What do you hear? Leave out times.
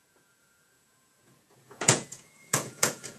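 A small plastic LEGO hammer model striking.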